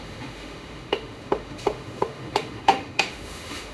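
A series of seven sharp knocks, about three a second, briefly ringing: a hammer tapping on metal engine parts during an engine rebuild.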